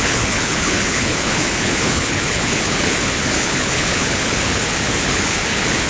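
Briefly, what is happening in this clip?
Waterfall's water rushing and splashing onto rocks: a loud, steady, unbroken rush.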